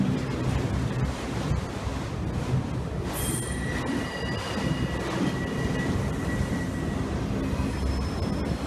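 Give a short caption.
Freight train of autorack cars rolling past close by, a steady rumble of wheels on rail.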